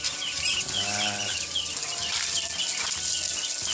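A large flock of young Mojosari ducklings, about 13 days old, peeping continuously in rapid, overlapping chirps, with a couple of sharp clicks about halfway through.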